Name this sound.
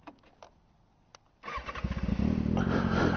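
motorcycle engine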